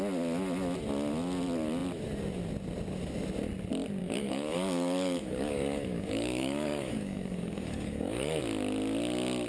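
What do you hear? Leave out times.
Kawasaki KX dirt bike engine being ridden hard on a trail, its pitch rising and falling rapidly and repeatedly as the throttle is worked on and off.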